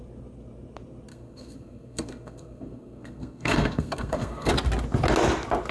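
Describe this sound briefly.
Plastic panels and covers of a ductless mini split indoor head unit being handled and fitted back into place by hand: irregular knocks, clunks and rattles in two main clusters, with a single knock in between.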